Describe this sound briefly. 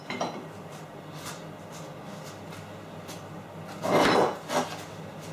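Steel pieces clinking and knocking against each other and the workbench as they are set in place for tack welding: a handful of separate clanks.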